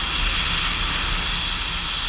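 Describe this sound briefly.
Motorcycle engine running steadily while climbing a mountain road, under heavy wind rush on the camera; the wind noise swells and eases a few times.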